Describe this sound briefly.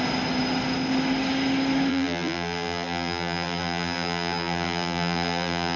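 Jet engines of two F/A-18 Super Hornets running on the ground after start-up: a loud, steady rush with a constant high whine.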